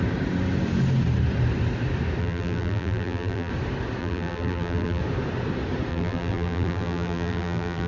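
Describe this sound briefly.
Steady road and engine rumble of a moving car, heard from inside the cabin.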